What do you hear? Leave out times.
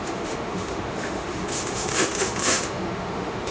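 Light clicks and rustling from plastic spiral perm rods and wet hair being handled while a perm is wrapped, in a few short clusters.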